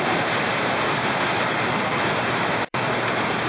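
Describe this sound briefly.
Heavy hail coming down on the garage roof and the ground outside as a dense, steady wash of noise.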